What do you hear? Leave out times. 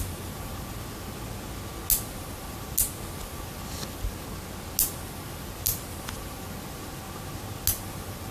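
5 mm magnet balls snapping together one at a time.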